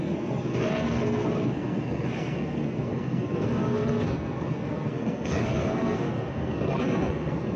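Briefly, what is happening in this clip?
CNC oscillating knife cutting machine running while it cuts and grooves a polyester fiber acoustic panel.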